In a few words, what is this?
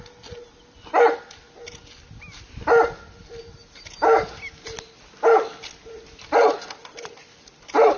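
dog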